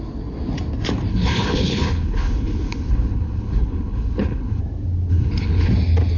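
Flexcut 1 mm U-gouge cutting fine lines through a lino block: faint scraping of the blade through the linoleum, with a longer scraping stroke about a second in and a few sharp clicks, the two loudest near the end.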